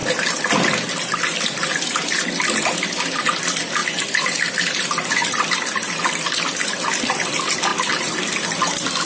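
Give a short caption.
Small cement tabletop waterfall fountain running, fed by an aquarium pump: water bubbling from the top spout and trickling down the tiers into the basin as a steady splashing, with irregular louder plops and plinks of falling drops.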